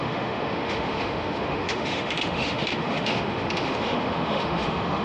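Glass seed beads on thin wire strands clicking lightly against each other as the strands are gathered in the fingers: a quick cluster of small clicks in the middle, over a faint steady hiss.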